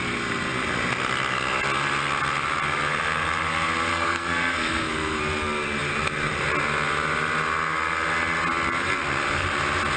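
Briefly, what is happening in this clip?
Onboard sound of a racing motorcycle's engine revving up and falling back again and again through the gears, over a steady rush of wind.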